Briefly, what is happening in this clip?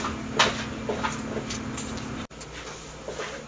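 Kitchen room tone: a steady low hum with a few light knocks and rustles of handling.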